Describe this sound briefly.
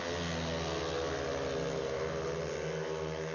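Three speedway bikes' 500 cc single-cylinder methanol engines racing flat out, their pitch rising and falling as the riders slide through the bend and run down the straight.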